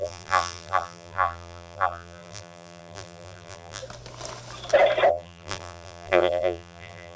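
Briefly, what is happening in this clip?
Egyptian goose calling.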